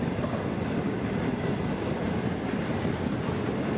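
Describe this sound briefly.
Freight train's flat wagons rolling past, their steel wheels clattering over the rail in a steady, loud rumble.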